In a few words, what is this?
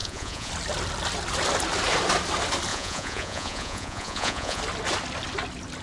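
waves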